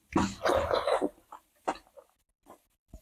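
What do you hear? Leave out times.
Close, wet eating sounds of people chewing and smacking their lips over rice and curry eaten by hand, picked up by clip-on microphones: three louder bursts of mouth noise with short smacks and clicks between them.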